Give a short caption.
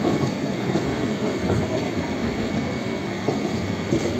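Trains rolling through station trackwork: a steady rumble of wheels on rails with frequent clicks over joints and points and some wheel squeal.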